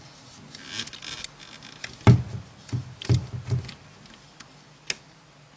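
Hands wrapping rubber loom bands around the plastic pins of a Rainbow Loom: a few soft knocks and clicks of fingers and bands against the pins, with one sharp click near the end.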